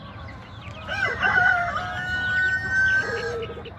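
A rooster crows once, a long drawn-out call of about two seconds starting about a second in, over the constant high peeping of a flock of six-week-old chicks.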